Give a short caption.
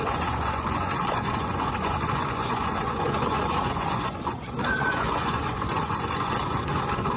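Shopping cart and manual wheelchair wheels rolling over parking-lot asphalt.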